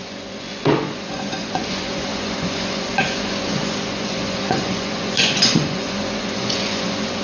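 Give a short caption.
Wooden spatula stirring a moist tuna and grated-carrot mixture in a glass mixing bowl, knocking and scraping against the glass at irregular intervals.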